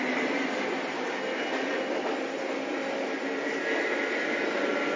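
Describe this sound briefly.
Randen Mobo 21 retro tram heard from inside the car.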